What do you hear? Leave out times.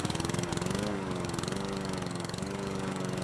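Small lawn mower engine being pull-started: a few short rasping pulls of the starter cord.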